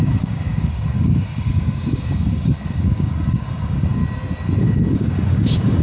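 Jet airliner engines running at a distance with a steady high whine, over an uneven low rumble that swells about four and a half seconds in.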